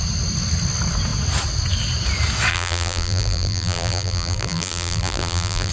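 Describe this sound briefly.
Forest insects drone steadily on two high, even pitches over a low rumble. Short rustles and scuffs break in.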